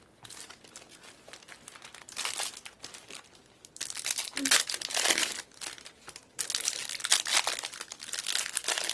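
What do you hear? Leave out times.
Foil wrappers of 2022-23 Panini Select basketball card packs being torn open and crinkled in the hands, in repeated bursts of crackling with short quieter pauses between.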